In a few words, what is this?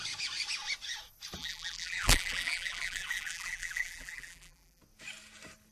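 fish splashing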